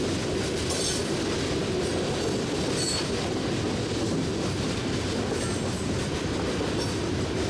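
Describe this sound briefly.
Coal train's bathtub gondola cars rolling past close by.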